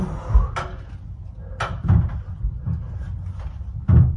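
Knocks and thuds of a metal antenna stand and its hotspot mount being lifted and bumped up into an attic: a few sharp knocks in the first two seconds, then heavier thuds, the loudest near the end.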